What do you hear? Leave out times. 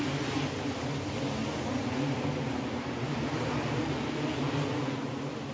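A pack of 500cc outlaw cage karts racing, several engines running hard together.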